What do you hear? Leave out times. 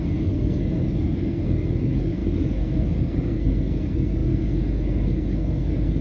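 Steady low rumble inside the cabin of a Southwest Boeing 737 descending toward landing: engine and airflow noise heard from a window seat by the wing.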